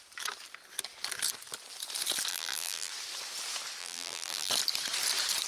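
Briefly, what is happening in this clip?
Footsteps crunching through snow and brush, with twigs crackling and branches brushing and scraping against a nylon jacket.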